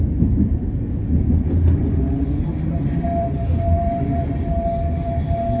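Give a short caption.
Tram running on its rails, heard from inside the car: a continuous low rumble of wheels and running gear.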